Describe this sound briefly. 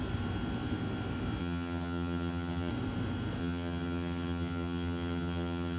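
Steady low hum of bakery machinery and fans, with a few faint steady tones above it.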